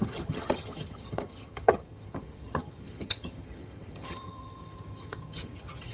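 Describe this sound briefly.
Metal clinks, knocks and scrapes from a brake caliper and a screw-type piston-retraction tool being handled and fitted.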